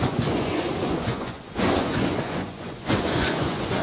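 Hands rubbing and pressing on a person's back and clothing during a massage: a steady rustle, with louder swells about two seconds in and again about three seconds in.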